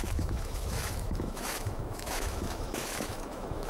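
Footsteps crunching through dry leaves and pine needles on a forest floor, with irregular steps a few times a second.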